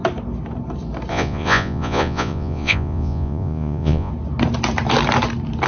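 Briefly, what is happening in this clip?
Plastic snack bag of pork rinds crinkling and rustling in repeated bursts as it is handled and the rinds are shaken out onto a ceramic plate, with light clicks and taps between the bursts.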